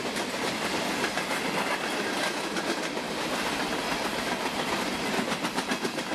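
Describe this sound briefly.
CSX diesel freight locomotives sounding their air horn in the grade-crossing pattern: two long blasts, a short one and a final long one that drops in pitch as the locomotives pass, over the low rumble of their engines.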